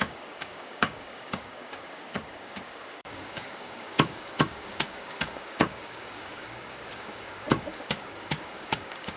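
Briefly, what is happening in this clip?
Wood being chopped with a blade: many sharp, separate strokes, irregularly spaced and often coming in quick runs of three or four.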